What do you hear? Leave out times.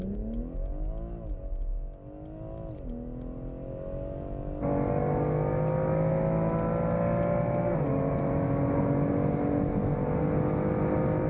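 BMW turbocharged straight-six accelerating hard at full throttle from a standstill. The pitch climbs through the gears and drops at each upshift.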